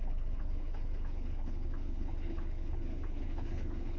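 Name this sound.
truck engine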